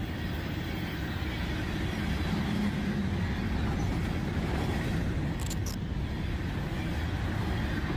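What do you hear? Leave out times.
Freight cars of a passing train rolling by close: a loud, steady rumble and clatter of steel wheels on the rails.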